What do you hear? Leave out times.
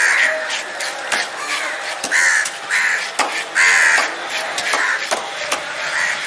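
Crows cawing over and over, about a dozen short harsh calls, over the quick scraping and tapping of a knife scaling a large fish on a wooden block.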